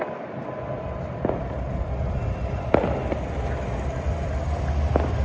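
Scattered firecracker bangs from celebrating football supporters, several sharp reports a second or two apart, the loudest about three seconds in, over a steady low rumble.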